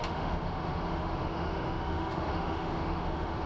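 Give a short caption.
1974 VW Super Beetle's 1776 cc air-cooled flat-four, with stock peashooter exhaust, running at a steady, even speed, heard from inside the cabin. Road noise from the gravel surface runs underneath.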